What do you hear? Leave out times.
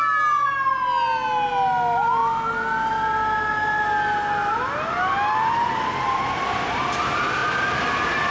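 Fire engine's siren wailing in rising and falling sweeps.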